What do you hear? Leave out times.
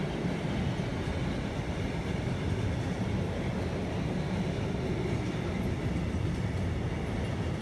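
Freight train's long rake of covered box wagons rolling steadily past, a continuous noise of wheels running on the rails.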